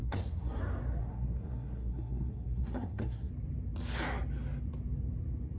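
A man exercising with push-ups: short breathy exhales as he pushes up, a sharp click about half a second in and a few fainter clicks, over a steady low hum.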